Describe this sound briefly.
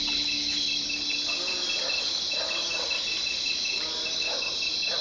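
Night-time crickets chirping.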